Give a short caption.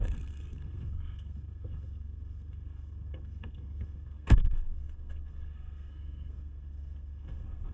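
Lorry's diesel engine running, heard from inside the cab as a steady low drone.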